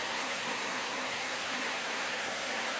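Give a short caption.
Biodiesel cog-railway locomotive running as it rolls slowly along the track, its engine sound steady and growing a little louder as it comes closer.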